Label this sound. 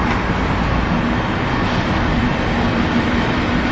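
train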